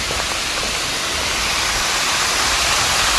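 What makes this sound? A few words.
noise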